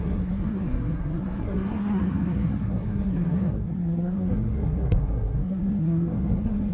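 Jeep engine running steadily as the Jeep crawls up a steep slickrock climb, with one sharp click about five seconds in.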